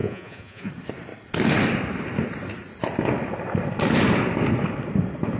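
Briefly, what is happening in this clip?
Small dog-shaped novelty ground firework (Sir Dumps-a-Lot) burning: a spitting hiss and crackle as it throws sparks.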